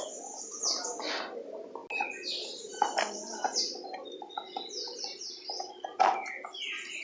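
Small birds chirping in quick runs of short falling notes, over scattered clicks of a dog gnawing a beef leg bone. A sharp knock about six seconds in is the loudest sound.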